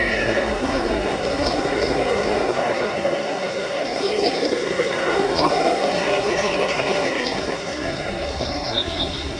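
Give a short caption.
Small birds chirping over a steady low background hum.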